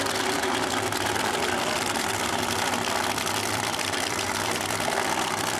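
Two Funny Cars' supercharged nitromethane V8 engines idling, a loud, steady, rough-running sound with no revving.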